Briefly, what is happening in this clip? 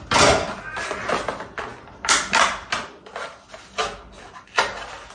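Irregular clicks, taps and rustles of small plastic items and packaging being handled and put away, some sharper knocks among them.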